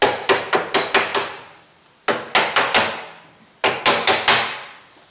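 A hammer beating the bent sheet-steel inner wing structure of a Toyota Corolla back into shape, with sharp, ringing metal blows. The blows come in quick runs of four to seven, with short pauses between runs, and two more near the end.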